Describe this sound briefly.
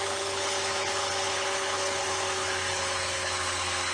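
An electric motor driving a triplex plunger pump (a pressure-washer type pump) runs steadily with a whine.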